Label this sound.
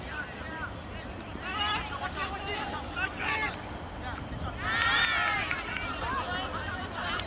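people shouting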